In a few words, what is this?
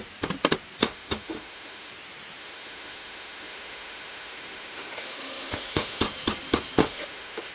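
hammering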